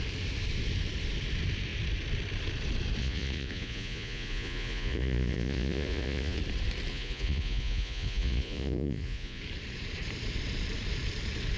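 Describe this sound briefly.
Steady rushing wind and tyre hiss of a vehicle moving along a wet road, with a few brief whooshing swells.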